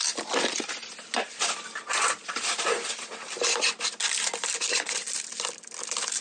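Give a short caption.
Plastic parts bags crinkling and rustling as a drone frame kit is unpacked and sorted by hand, with scattered light knocks of parts and the box being set down on a wooden desk.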